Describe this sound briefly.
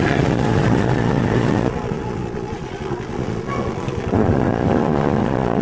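A motor vehicle's engine runs under road and wind noise while on the move, its note stepping up and down with speed.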